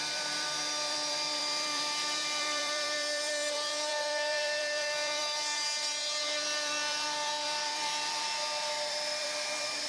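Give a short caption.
CNC router spindle with its bit cutting grooves into a wooden board: a steady whine of several held pitches over the noise of the cut, running evenly throughout.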